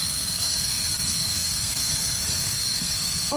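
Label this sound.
hiss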